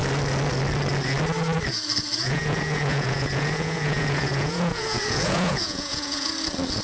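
FPV quadcopter's motors and 6-inch tri-blade propellers buzzing in flight at a steady pitch, with two brief throttle drops, about two and six seconds in.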